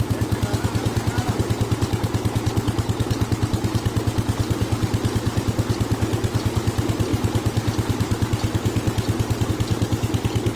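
Tubewell pump's stationary engine running steadily with a rapid, even beat of thuds, over the rush of water gushing from the outlet pipe and splashing into the concrete tank.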